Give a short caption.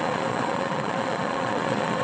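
Monarch engine lathe taking one heavy roughing cut on a 3-inch steel bar, turning it down to 2 3/4 inch.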